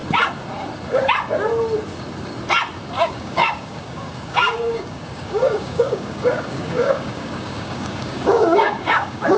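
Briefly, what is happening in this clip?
A dog barking repeatedly in quick runs of short barks, with brief pauses between the runs.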